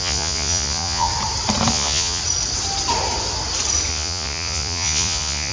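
Outdoor forest ambience: a steady high-pitched insect drone, with a few short, faint whistled bird notes.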